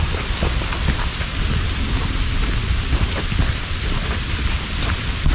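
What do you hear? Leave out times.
Footsteps on wet, muddy ground: an irregular patter of small crackles and squelches over a low rumble of wind or handling on the microphone.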